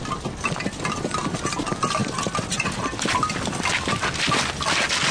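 A horse's hooves clopping and shuffling irregularly on a dirt path.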